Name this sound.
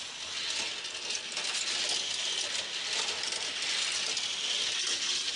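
toy cars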